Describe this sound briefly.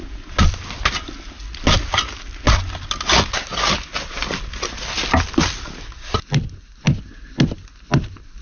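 Hand tools working wood: four long rasping strokes.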